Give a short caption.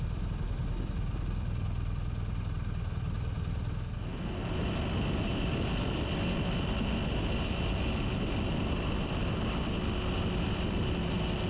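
Steady, loud vehicle noise, mostly deep, with no speech.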